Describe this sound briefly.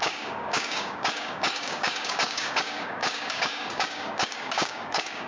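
Helios Umbrella Corporation M4 SBR airsoft rifle fired rapidly on semi-auto.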